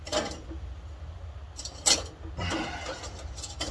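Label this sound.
heater parts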